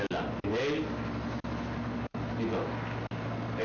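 Indistinct voices over a steady low hum. The sound cuts out briefly several times.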